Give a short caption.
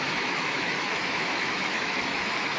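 Heavy rain pouring down hard: a steady, even hiss of a downpour with no let-up.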